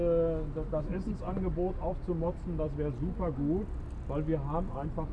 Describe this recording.
We are joining here a guided tour through the city’s art and artists’ quartiers, the “Martin-Luther Viertel” in Hamm. Chairman Werner Reumke leads members of the area’s support associations (“Förderverein des Martin-Luther-Viertels”) through the neighborhood. Only two weeks to go till the big annual Arts-Festival “La Fete”… Wir folgen hier einer ausserordentlichen Stadtführung durch das Martin-Luther-Viertel, das Kunst und Künstlerviertel der Stadt. Werner Reumke, Vorsitzender des Fördervereins begeht das Quatier zusammen mit Vereinsmitgliedern. Nur noch zwei Wochen bis zum grossen jährlichen Kunst- und Kulturfest “La Fete”… recordings are archived at: